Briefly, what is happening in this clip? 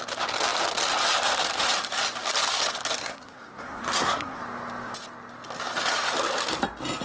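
Paper towels rustling and crumpling in hands handling a hot enamelled cast-iron pot, with a few sharp knocks and clinks.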